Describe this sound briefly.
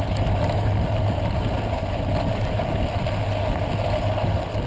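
Wind rushing over the microphone of a camera carried on a moving mountain bike, mixed with the tyres rolling on a dirt road.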